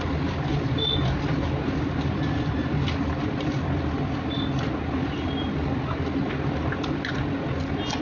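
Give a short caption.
Fingers mixing and scooping rice in a stainless steel bowl, giving scattered small clicks and scrapes against the metal over a steady background hum.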